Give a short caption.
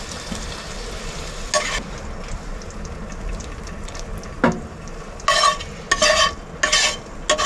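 Spatula working in a frying pan as fried burger patties are lifted out.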